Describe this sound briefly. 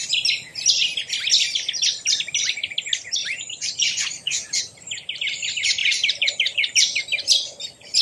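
A chorus of many birds chirping and twittering at once, an unbroken stream of quick, high calls.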